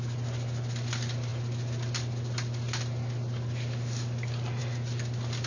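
Spice shaker shaken over a raw chicken thigh in a foil pan, the dry rub pattering down in faint, scattered ticks over a steady low hum.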